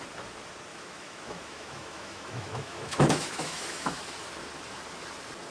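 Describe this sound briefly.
Steady rush of water pouring from a large hose into a live-fish transport tank, with hollow knocks of its plastic tank lids being lifted and set down.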